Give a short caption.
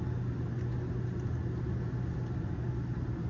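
Steady engine and airflow drone inside the cabin of a Boeing 787-9 airliner, with a strong low hum.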